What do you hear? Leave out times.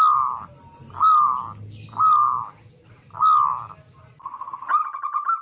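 Zebra dove (perkutut) cooing loudly in the hoarse, drawn-out 'kerot nguwor' style.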